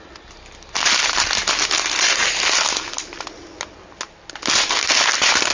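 Small plastic bags of diamond painting drills crinkling as they are handled, in two spells: about two seconds starting a second in, then a shorter one near the end.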